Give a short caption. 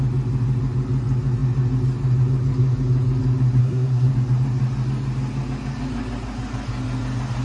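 Freshly built Gen 2 Ford Coyote 5.0 L DOHC V8, swapped into a 1995 Mustang GT, idling steadily on its first run.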